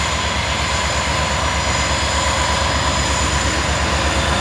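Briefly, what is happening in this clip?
Norfolk Southern EMD SD40-2 diesel locomotive's two-stroke V16 engine running steadily as it approaches and passes, growing gradually louder.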